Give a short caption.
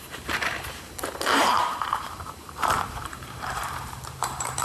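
Small plastic cases and containers being handled and clicked open by hand, with sharp clicks and snaps.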